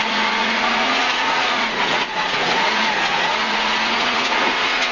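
Toyota rally car engine running hard at high revs, heard from inside the cabin, with gravel rushing under the car. About halfway through the revs dip briefly and come back as the car shifts down from fifth to fourth gear.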